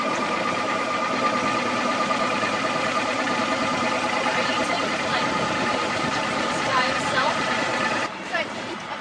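A motorboat engine idling with a steady drone, with people talking over it. The drone drops off abruptly about seven and a half seconds in, leaving quieter talk.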